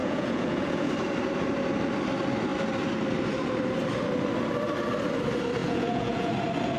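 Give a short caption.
R188 subway train pulling into a terminal station and slowing to a stop.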